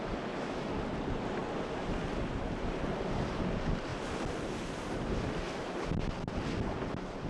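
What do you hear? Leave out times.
Surf churning and wind buffeting the microphone, with a boat's Evinrude 200 outboard motor running beneath it.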